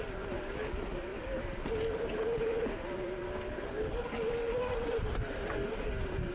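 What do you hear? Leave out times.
Electric mountain bike motor whining, its pitch rising and falling as the rider pedals and changes speed, over the rumble and rattle of tyres on a rocky dirt trail.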